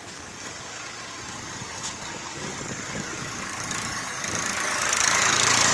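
A moving vehicle's engine running with road and wind noise; a hiss builds and grows louder over the last couple of seconds.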